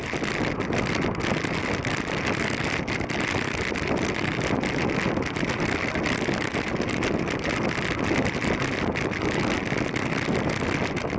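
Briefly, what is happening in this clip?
Steady rushing wind noise on the microphone of a camera mounted on a track bike riding at about 21 to 24 mph, mixed with the hum of tyres rolling on the velodrome's concrete.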